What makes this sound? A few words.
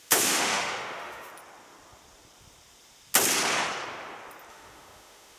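rifle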